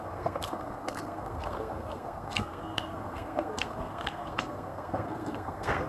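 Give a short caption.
Soft eating sounds: chewing with small wet mouth clicks, and fingers mixing rice on a plate. Scattered small clicks come at irregular moments.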